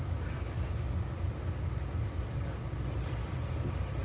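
Steady low rumble of a moving bus heard from inside the cabin, with a faint steady high whine over it.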